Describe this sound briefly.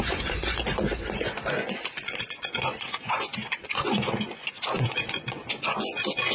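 Close-up eating noises: a man chewing and smacking on mouthfuls of food picked with chopsticks from a plate, a run of short irregular clicks and smacks.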